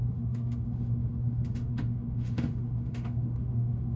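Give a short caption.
Interior sound of a 787-series electric train moving off.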